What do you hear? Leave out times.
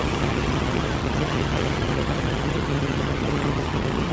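Sea surf washing over coastal rocks, a steady rush of water, with wind rumbling on the microphone.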